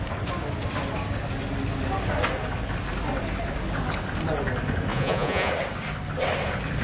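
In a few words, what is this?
road traffic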